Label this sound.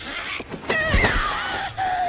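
scream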